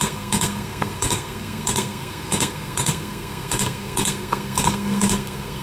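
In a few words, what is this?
computer mouse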